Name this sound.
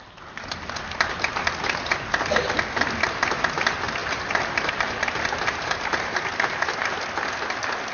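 audience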